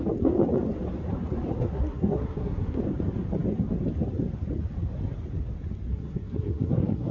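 Wind buffeting the microphone: a low, gusting rumble that swells and eases.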